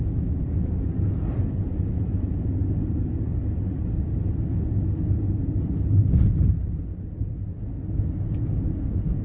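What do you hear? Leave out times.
Steady low rumble of a road vehicle driving, engine and road noise.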